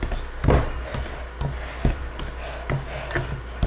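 A Danish dough whisk working flour into stiff cookie dough in a glass bowl: scraping strokes with irregular knocks against the bowl about twice a second, the loudest a little under a second in.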